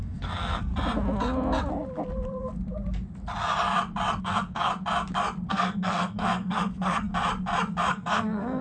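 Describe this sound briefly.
Hens clucking in rapid, rhythmic series.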